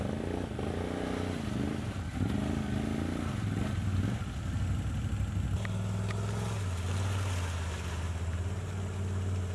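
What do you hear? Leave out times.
Can-Am Outlander XMR ATV's V-twin engine running.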